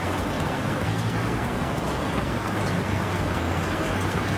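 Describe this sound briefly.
Steady rain falling, a dense even hiss with scattered sharper drop ticks.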